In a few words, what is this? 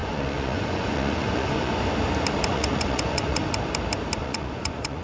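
car interior controls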